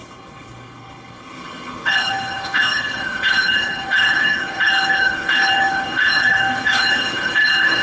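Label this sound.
locomotive bell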